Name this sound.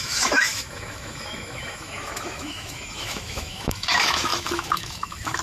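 wok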